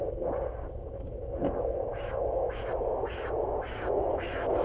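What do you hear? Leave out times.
Handheld fetal Doppler picking up a fetal heartbeat.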